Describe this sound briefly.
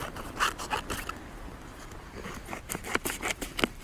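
Scissors snipping and a foil MRE food pouch crinkling as it is cut open and handled: a scatter of small clicks and rustles.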